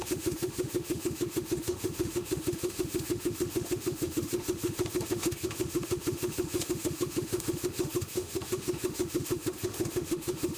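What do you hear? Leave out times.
Outrigger fishing boat's small engine running steadily, with an even, rapid pulsing beat.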